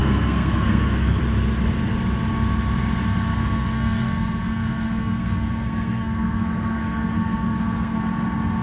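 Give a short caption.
A steady mechanical hum with constant tones, over a low street-traffic rumble.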